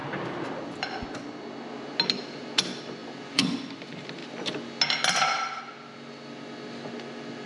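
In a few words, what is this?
power tool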